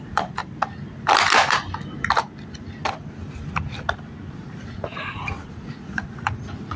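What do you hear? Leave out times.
Plastic Ivy Cube puzzle being twisted by hand: irregular clicks and clacks of its pieces turning, in scattered clusters with pauses between.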